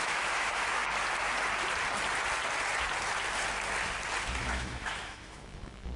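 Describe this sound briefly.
Large auditorium audience applauding steadily.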